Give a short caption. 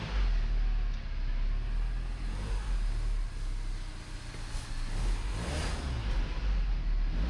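MINI Cooper engine running, heard from inside the cabin, its revs rising and falling, with a few short knocks.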